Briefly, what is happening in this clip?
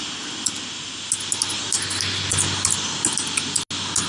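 Typing on a computer keyboard: irregular runs of key clicks with short pauses between them, over a steady faint hiss.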